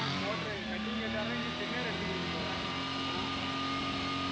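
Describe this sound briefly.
Car engine running, heard close at the tailpipe.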